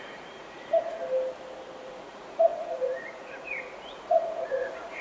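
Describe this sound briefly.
Wild birds singing: several songbirds give short whistled phrases and high rapid trills.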